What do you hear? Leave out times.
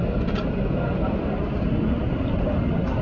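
Airport ambience.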